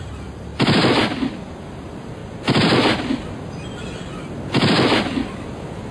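Three loud gunshots about two seconds apart, each starting sharply and dying away over about half a second, over a steady hiss.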